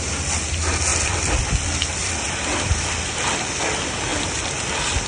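Garden hose nozzle jetting water against the soapy side of a pickup truck, a steady hiss and splatter as the suds are rinsed off.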